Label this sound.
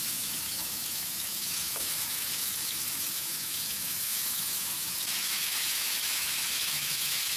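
frying food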